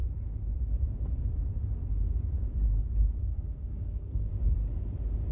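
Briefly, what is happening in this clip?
Steady low rumble of a car driving at speed on a highway: engine and tyre noise.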